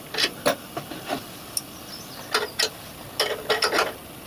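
Small open-ended spanner clicking against a brass union nut as the nut is tightened onto a pipe fitting: short, light metallic clicks at uneven intervals, bunched quickly together a little after halfway.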